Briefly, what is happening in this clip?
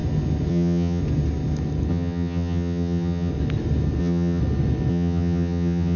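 Steady, loud cabin noise inside a Ryanair Boeing 737 climbing after takeoff: an even, deep rumble of the turbofan engines and rushing air, with a few faint steady tones above it.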